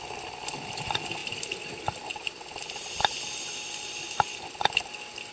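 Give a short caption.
Underwater sound of scuba breathing.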